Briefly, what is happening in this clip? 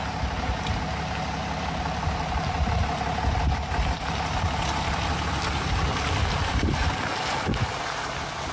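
A pickup truck carrying a camper creeps closer on a wet, muddy road, its engine running low and getting louder as it nears.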